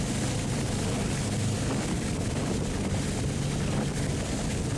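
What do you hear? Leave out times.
Vỏ lãi long-tail boat with a converted vehicle engine running hard at high speed: a steady engine drone over rushing water and spray hissing along the hull.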